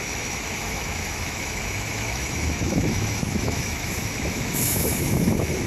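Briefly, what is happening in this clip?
Heavy road traffic passing close by.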